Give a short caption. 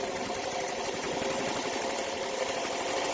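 Cordless drill driving a small hole saw through oil-lubricated sheet metal of a Jeep Cherokee XJ's body, with a high whine.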